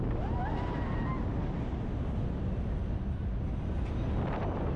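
Wind rushing and buffeting over the microphone as the Airborne ride's arm swings the riders high and over the top. There are a couple of short rising-and-falling cries from riders in the first second or so.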